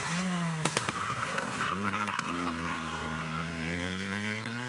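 Mitsubishi Lancer Evolution rally car's turbocharged four-cylinder engine cornering at speed. The revs rise and fall through the bend with tyre noise and a few sharp cracks about half a second in. From about two and a half seconds in, the revs climb steadily as the car accelerates away.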